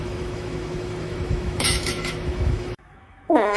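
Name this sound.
cat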